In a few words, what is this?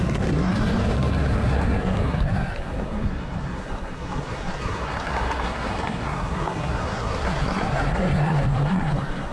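jeep engine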